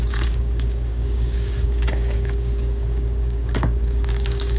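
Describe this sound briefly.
Pokémon trading cards being handled and flipped through, with scattered soft clicks and rustles as the cards slide over one another, over a steady low hum.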